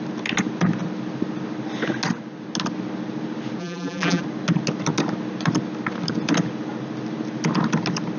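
Typing on a computer keyboard: irregular keystroke clicks, single and in quick little clusters, over a steady low hum.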